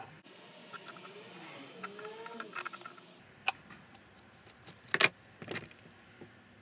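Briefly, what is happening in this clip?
Adjustable wrench clinking and scraping on a steel nut and bolt as the nut is tightened.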